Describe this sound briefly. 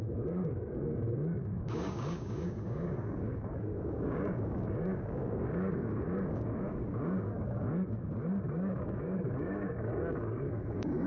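Stand-up jet ski engine revving up and down over and over as it rides through surf.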